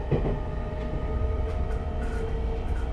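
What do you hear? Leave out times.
E217-series electric train running, heard from inside the car.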